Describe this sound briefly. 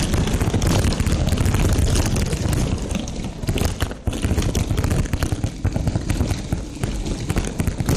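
Wind buffeting the camera microphone, mixed with tyre rumble and the rattle of a Haro Flightline 26-inch mountain bike rolling fast down a gravel dirt road. The noise is loud and unbroken, full of irregular knocks and thuds from the bumps.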